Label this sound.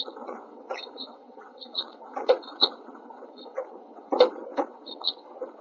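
bird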